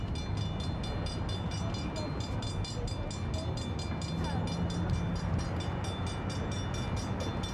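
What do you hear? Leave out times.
Railroad grade-crossing warning bell ringing steadily in rapid, evenly spaced metallic strokes, over a low rumble.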